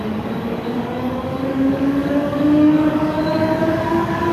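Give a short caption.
Central Railway EMU suburban train accelerating out of the station: its electric traction motors whine in several tones that climb steadily in pitch over the rumble of wheels on rail.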